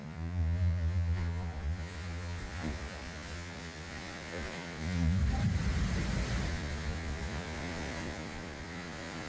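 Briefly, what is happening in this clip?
Water rushing and splashing around a log flume boat as it rides along the channel, a steady loud wash with three deeper rumbling swells.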